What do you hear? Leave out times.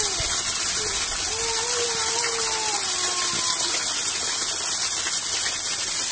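Steady rushing water noise, a constant hiss.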